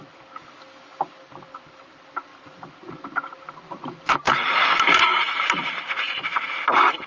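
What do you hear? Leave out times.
Small clicks and knocks of fishing gear being handled aboard a plastic sit-on-top kayak, over a faint steady hum.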